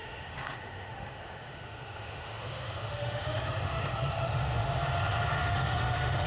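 Boeing 787's Rolls-Royce Trent 1000 turbofan engines at takeoff power on the takeoff roll. A low rumble carries a whine that rises in pitch, and both grow steadily louder from about one and a half seconds in as the jet comes down the runway toward the listener.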